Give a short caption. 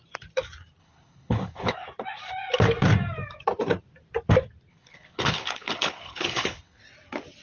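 Packaging being handled: a plastic bag rustling.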